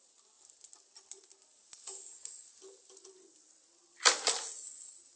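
Smoked beef being lifted off a wire grill over a charcoal stove and put into a plastic basin: light clicks and scrapes of handling, with a louder, noisy rustle about two-thirds of the way in and another near the end.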